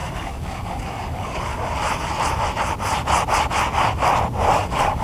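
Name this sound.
sponge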